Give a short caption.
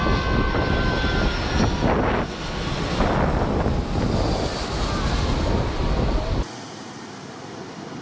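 Four-engined wide-body jet airliner passing low overhead on final approach, very loud, with a high engine whine over a heavy rumble. After it goes over, the whine fades into a sweeping rush of jet noise.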